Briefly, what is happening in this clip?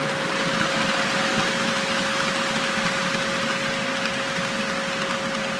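Model-railway container freight train rolling past.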